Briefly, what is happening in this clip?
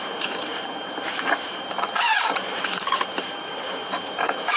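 DeWalt cordless impact driver driving screws into plywood.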